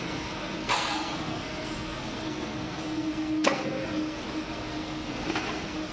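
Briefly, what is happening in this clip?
Steady workshop machine noise with a constant low hum, broken by three sharp knocks.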